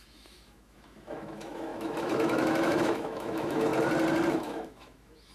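Electric domestic sewing machine stitching a short run. It starts about a second in, runs fast and even with a whine that rises in pitch, and stops about a second before the end. A single click comes just before the end.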